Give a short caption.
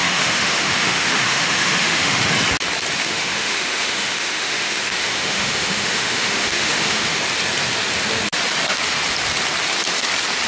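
Steady rain falling, an even hiss.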